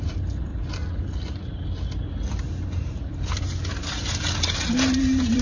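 Steady low rumble of a car heard from inside the cabin, with rustling and handling noise from about three seconds in as food on the seat beside her is reached for. Near the end, a brief steady closed-mouth hum from the woman.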